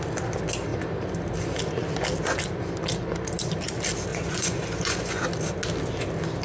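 Crunchy thin-crust cheese pizza being bitten and chewed close to the microphone: a run of sharp, crackly crunches, thickest from about two seconds in, over a steady low hum.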